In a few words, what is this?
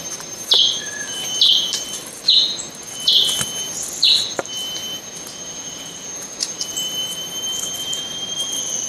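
bird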